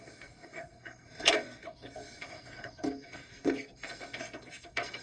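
Scattered light metallic clicks and knocks from hands working a bolt and nut on the planter's steel marker mount, a handful of separate taps, the loudest about a second in.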